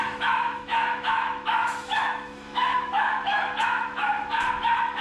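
A dog barking over and over in quick, short barks, about two to three a second, with a brief pause about halfway through.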